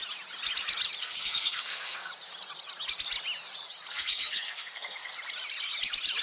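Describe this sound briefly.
A flock of lesser whistling ducks calling.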